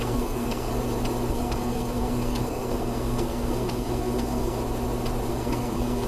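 A 386 PC and its drives running with a steady low hum, with faint regular ticks about once a second while the DOS FORMAT command loads.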